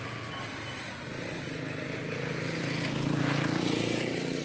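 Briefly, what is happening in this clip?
A motor vehicle passing by.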